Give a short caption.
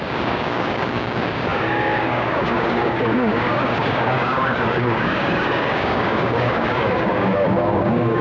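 CB radio receiving on channel 6 (27.025 MHz).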